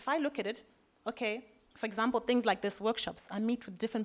VHS, Hamm, Germany - Something is starting here...
these recordings were made during a workshop at the “Empowerment-Day” for Yes-Afrika e.V. on 5 July in Hamm. The forthcoming Yes-Afrika Women’s Forum and its celebratory playlist are outcomes of the women’s conversations you are listening to here....
Celebratory Playlist:
5 July 2014